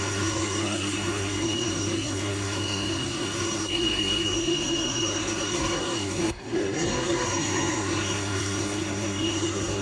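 Woodworking power tools running steadily, a thickness planer feeding an end-grain board and then a table saw cutting it, with a steady hum and whine throughout. There is a short break in the sound about six and a half seconds in.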